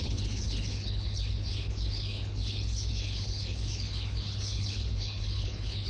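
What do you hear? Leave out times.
Small birds chirping and calling.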